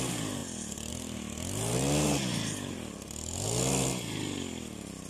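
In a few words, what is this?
string trimmer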